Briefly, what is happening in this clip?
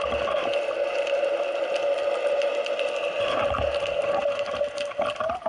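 Underwater sound near the surface, heard through a camera's waterproof housing: water sloshing and small knocks and thumps as the diver moves, over a steady high hum.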